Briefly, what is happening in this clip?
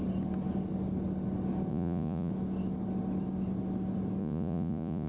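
Cabin noise of an Airbus A330-900 climbing after takeoff: its Rolls-Royce Trent 7000 turbofans running steadily with a constant low hum over rushing air, heard from inside the cabin.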